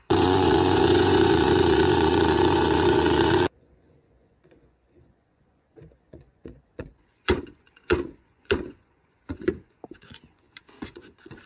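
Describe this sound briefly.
A few sharp knocks of a blade on wood.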